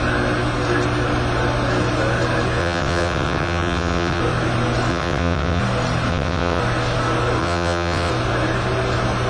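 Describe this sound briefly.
Television soundtrack played through the TV's speakers and picked up by a webcam's microphone: a steady low hum under a noisy wash.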